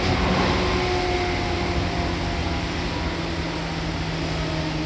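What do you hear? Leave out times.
Seibu 2000-series electric train running on the Shinjuku Line, with a steady rumble and a whine that falls slowly in pitch throughout as the train slows.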